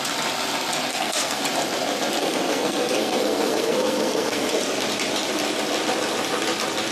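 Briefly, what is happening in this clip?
Electric model trains running on the layout: a steady hum and rattle of small locomotives and coaches rolling over track and points, with a few sharp clicks.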